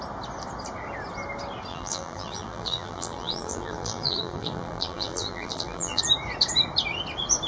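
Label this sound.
songbird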